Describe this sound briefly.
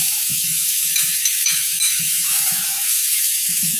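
Sliced mushrooms and onions sizzling steadily in hot oil in a steel kadai. A few sharp clicks stand out.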